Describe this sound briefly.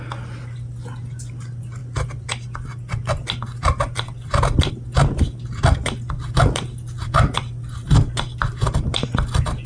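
A small curved half-round gouge pushed by hand, paring chips of wood out of a gunstock's trigger-guard inlet: a long run of short, irregular crunching scrapes over a steady low hum.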